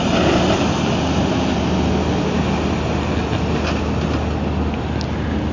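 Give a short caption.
A semi tractor-trailer passing close by.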